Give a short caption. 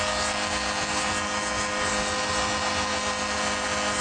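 Arena crowd cheering a home goal, a steady wash of noise with a constant hum of steady tones under it.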